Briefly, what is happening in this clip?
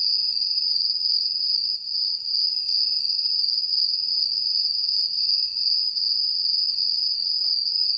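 Crickets trilling: one steady, unbroken high-pitched tone with no pauses.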